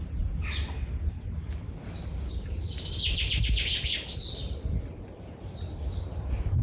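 Small birds chirping in short repeated calls, with a fast trill about two and a half seconds in.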